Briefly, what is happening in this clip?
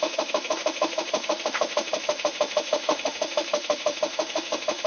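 Small brass vertical-boiler toy steam engine running in steam.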